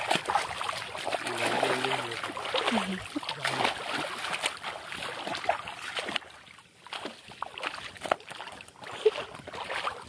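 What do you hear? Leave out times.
Bare feet splashing through shallow water in steady wading steps.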